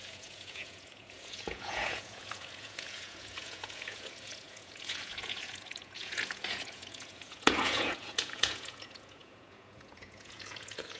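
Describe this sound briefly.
Wet chopped tomato pickle being stirred and mixed in a steel pot, giving squelching, crackly stirring noises that come in irregular bursts with occasional clicks against the pot.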